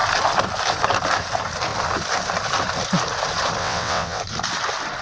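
Water sloshing and splashing, with many small crackling clicks.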